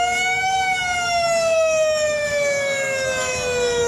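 Two fire-truck sirens wailing together. The higher one rises briefly and then slowly winds down in pitch, in the way a mechanical siren coasts down; a second, lower siren falls slowly beneath it.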